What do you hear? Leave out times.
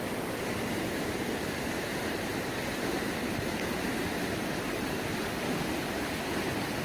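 A creek in flood after heavy rain: fast, turbulent floodwater rushing steadily. A few brief clicks come through it.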